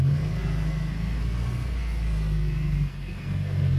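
Low, steady engine hum of a running motor, easing off about three seconds in, with two faint high chirps near the end.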